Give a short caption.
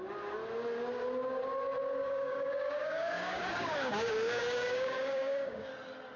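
Pagani Zonda's Mercedes-AMG V12 accelerating hard past the listener.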